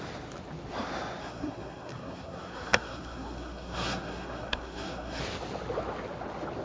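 Wind blowing across the microphone over water washing along the shore, with one sharp click about two and a half seconds in and a fainter one nearly two seconds later.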